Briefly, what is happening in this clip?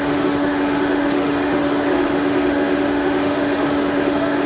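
Forge furnace's electric air blower running with a steady hum.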